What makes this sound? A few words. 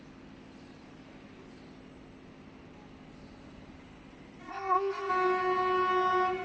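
train horn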